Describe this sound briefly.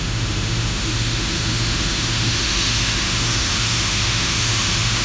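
Steam locomotive moving off: its cylinder drain cocks blow a steady, loud hiss of steam.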